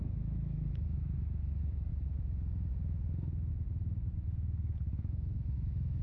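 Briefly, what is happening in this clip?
KRY 200 motorcycle engine running as the bike rides along, under a steady low rumble of wind on the microphone.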